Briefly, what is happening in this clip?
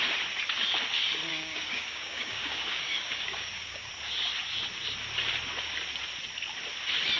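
African elephants splashing and wallowing in shallow muddy water.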